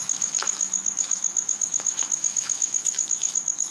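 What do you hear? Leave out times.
A cricket chirping in a fast, even, high-pitched pulse that goes on without a break. Under it are faint soft squelches of pakora batter being mixed by hand in a plastic bowl.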